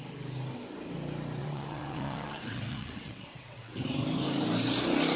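Hands handling a plastic 4K/Blu-ray disc case, the hinged inner disc tray turned over, with plastic rustling and a few sharp clicks in the second half, over a low background rumble.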